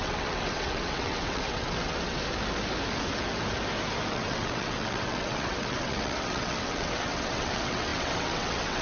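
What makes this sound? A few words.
rocket engine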